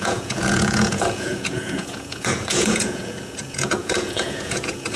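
Light, scattered metal clicks and taps of a small screwdriver and a wire's lug at a screw terminal on an old telephone's terminal board as a wire is fastened on, with a quick cluster of clicks a bit past halfway.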